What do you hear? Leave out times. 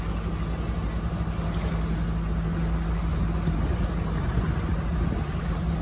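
Passenger launch's inboard engine running steadily while the boat cruises, a constant low drone with a steady hum over a rumble.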